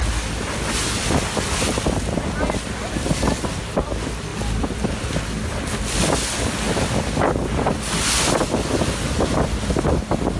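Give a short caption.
Wind buffeting the microphone in gusts over the rush of waves and wake alongside a boat under way, with a steady low rumble of the boat's engine beneath.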